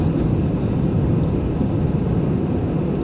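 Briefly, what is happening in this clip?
Steady low rumble of tyre and engine noise from a car driving slowly on a snow-packed road.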